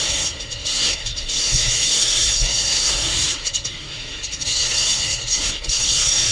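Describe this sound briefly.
Two-stroke 50cc engine of a Beta RR 50 Factory enduro bike, heard from the rider's helmet camera, revving up and down as it is ridden over a dirt track, with wind buffeting the microphone.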